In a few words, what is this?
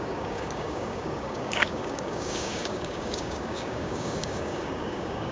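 ambience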